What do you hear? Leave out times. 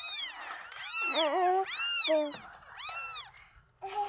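Newborn kittens mewing over and over.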